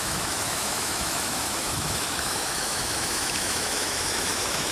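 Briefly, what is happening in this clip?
Heavy rain falling on flooded pavement, a steady rushing hiss with wind buffeting the microphone.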